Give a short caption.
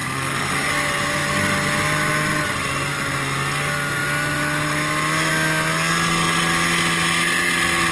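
Snowmobile engine running, heard from on board, its pitch rising and falling as the throttle changes.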